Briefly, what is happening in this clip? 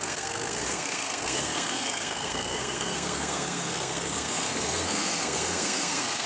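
Bare diesel engine on a test stand, running steadily.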